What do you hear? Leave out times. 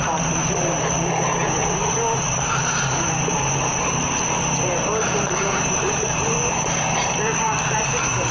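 Night insects calling in one continuous high-pitched tone, with faint, indistinct voices murmuring underneath.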